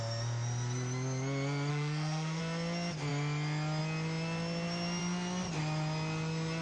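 Ginetta G55 race car engine heard from inside the cockpit, accelerating hard: the pitch climbs, drops sharply at an upshift about three seconds in, climbs again, and drops at a second upshift about five and a half seconds in before rising more slowly.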